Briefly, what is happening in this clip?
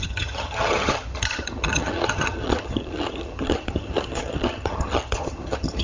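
Close, loud crunching of a block of purple-coloured packed ice being bitten and chewed: a dense, irregular run of sharp cracks and crunches.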